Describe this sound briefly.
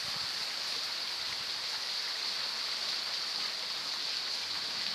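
Heavy rain falling steadily, with water pouring off the edges of clay-tile roofs.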